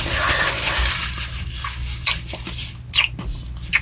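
Close-miked chewing with a few sharp, wet mouth clicks and smacks, the loudest about one and a half seconds in. A soft rustle of a paper napkin wiped across the face at the start.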